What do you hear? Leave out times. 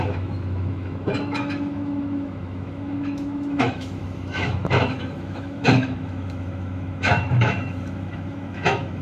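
Komatsu hydraulic excavator's diesel engine running, rising and falling with the load as it digs.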